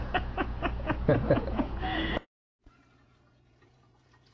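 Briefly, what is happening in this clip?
A cat lapping water from the neck of a plastic bottle.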